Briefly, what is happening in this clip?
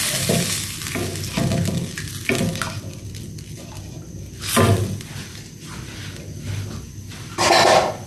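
Water poured into a nonstick wok of simmering coconut-milk sauce, hissing and sizzling.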